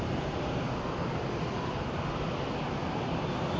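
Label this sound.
jet engine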